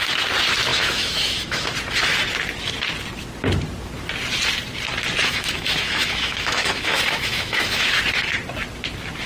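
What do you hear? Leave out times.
Sheets and strips of printed paper being handled and shuffled, rustling and crinkling in irregular bursts.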